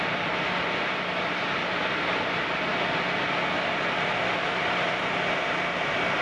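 Steady noise of running machinery in a power-plant turbine hall: an even rush with a few faint steady hums in it.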